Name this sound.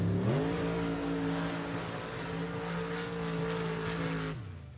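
engine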